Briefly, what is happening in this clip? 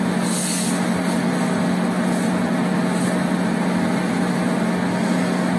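Steady low electrical-sounding hum over a background hiss.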